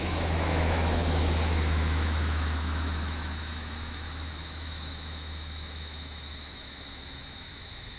南迴公路457K, Shizi Township, Pingtung County - beside the high road
in the morning, bird sound, traffic sound, The woods beside the high road, Chicken roar, The sound of cicadas, Fly sound
Binaural recordings, Sony PCM D100+ Soundman OKM II